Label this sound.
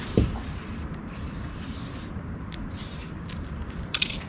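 spray can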